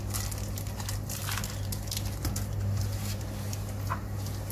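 Hands turning and rubbing raw fish fillets in lemon juice in a glass baking dish: soft wet squishing with light scattered taps and clicks, over a steady low hum.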